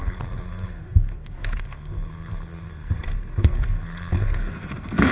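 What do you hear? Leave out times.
Honda CRF four-stroke single-cylinder dirt bike engine running, revved up and down in several blips. Clattering knocks throughout, with one sharp knock late on.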